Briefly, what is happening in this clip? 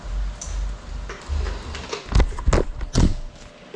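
A few sharp knocks as the small FPV drone is handled and set down.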